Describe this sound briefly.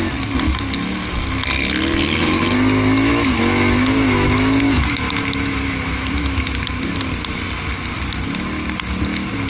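Can-Am Outlander XXC ATV's engine revving hard, the pitch surging up and falling back again and again, with a few sharp knocks.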